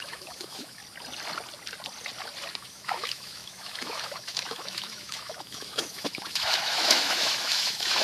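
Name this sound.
water splashing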